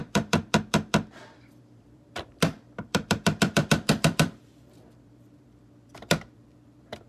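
Rapid sharp tapping, about five or six taps a second, in two runs with a few single taps after: a nearly empty makeup container being knocked to get the last product out.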